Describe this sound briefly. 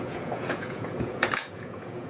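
Scattered sharp clicks and light knocks of a colorimeter's hard PC-ABS plastic casing being handled and its side panels snapped back into place.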